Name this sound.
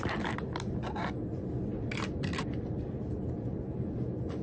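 snack bag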